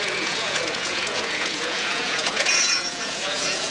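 Indistinct voices of people talking nearby over a steady background hubbub; no words stand out.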